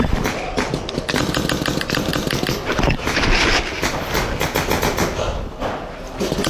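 Paintball markers firing, rapid strings of sharp pops several shots a second, easing off in the middle and picking up again near the end.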